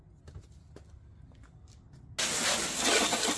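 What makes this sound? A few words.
hose spray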